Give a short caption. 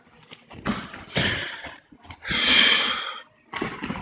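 Two grapplers wrestling on tatami mats.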